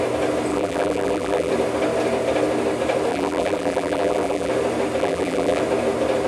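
Bandsaw running with a steady motor hum and blade whir, not yet cutting; near the end a brighter hiss comes in as the blade starts into a green locust log.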